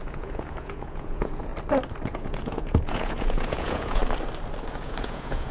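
Bubble wrap and a clear plastic fish bag crinkling and rustling as they are handled, a run of irregular crackles with the loudest rustles about three and a half seconds in.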